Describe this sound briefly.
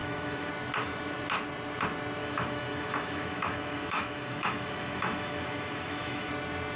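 Kitchen knife slicing through a tomato and striking a wooden cutting board.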